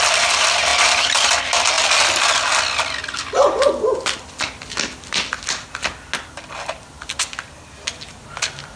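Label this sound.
RC car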